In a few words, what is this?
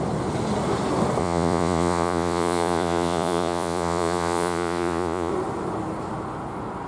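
diesel train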